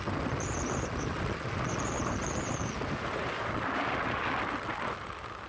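Wind rushing over the microphone on a moving motorcycle: a steady rumbling hiss that swells briefly about three and a half seconds in.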